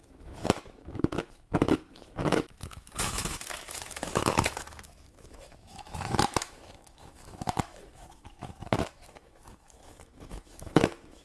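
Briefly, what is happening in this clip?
Refrozen crushed ice being bitten and chewed.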